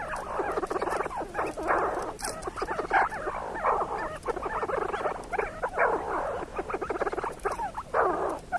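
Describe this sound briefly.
See-see partridge calling: a long run of short, squeaky notes in quick succession.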